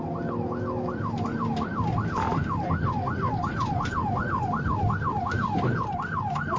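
Police car siren in yelp mode, a fast rising and falling wail repeating about three and a half times a second, over the road and engine noise of the patrol car in pursuit.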